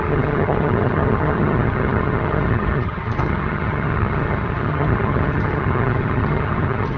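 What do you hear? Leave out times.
Steady engine and tyre noise inside the cabin of a Hyundai Avante AD (Elantra) with a manual gearbox, cruising on an expressway.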